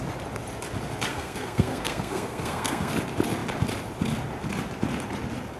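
A horse's hoofbeats on a soft arena surface: a steady rhythm of dull thuds with a few sharper knocks.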